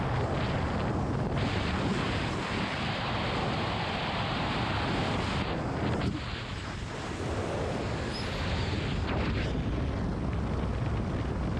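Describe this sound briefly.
Wind rushing over a camera mounted outside a car at highway speed, together with road noise.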